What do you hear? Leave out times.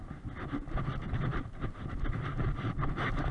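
Wind rumbling on a body-worn camera's microphone, with irregular rustling and knocks as the wearer moves on foot over tussocky grass.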